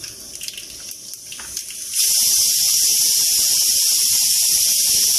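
Hot oil sizzling loudly in a small tempering pan with mustard, cumin and fenugreek seeds in it. The steady hiss starts suddenly about two seconds in, with a light crackle under it.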